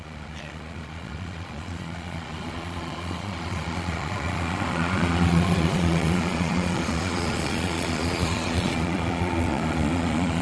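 Stadler (ex-Vossloh) Citylink tram-train arriving at a platform and slowing, its rumble growing as it nears and loudest about six seconds in. A high hiss cuts off suddenly about nine seconds in.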